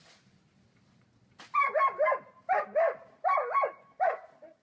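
German shepherd barking excitedly at hedge trimming. After a quiet first second and a half, it breaks into a rapid string of loud barks, about two to three a second.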